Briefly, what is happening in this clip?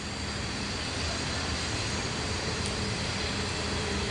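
Norfolk Southern intermodal freight train of double-stacked container cars rolling past with a steady low rumble.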